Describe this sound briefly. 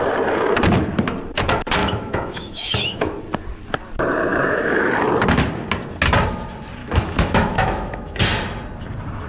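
Skateboard rolling over the skatepark surface and a quarter-pipe ramp, with repeated sharp clacks and thuds as the board's tail and wheels strike the ramp's coping and deck during blunt stall attempts.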